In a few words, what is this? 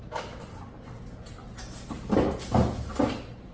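groceries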